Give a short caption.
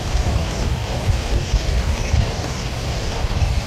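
Water running steadily over a stone water feature, a continuous splashing trickle.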